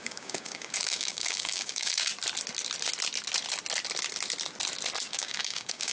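Foil Yu-Gi-Oh booster pack wrapper crinkling and tearing as the pack is opened, in a dense run of rapid crackles that starts about half a second in.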